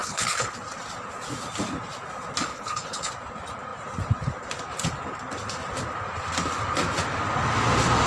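Woven plastic sack being handled and cut open with scissors: scattered rustles and sharp clicks. A low motor hum builds in the background near the end.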